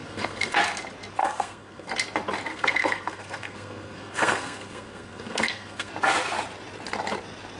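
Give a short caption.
Chunks of bark and charcoal potting mix clicking and knocking as they are dropped by hand into a plastic orchid pot, with a plastic bag rustling as the pieces are scooped out. The knocks come irregularly.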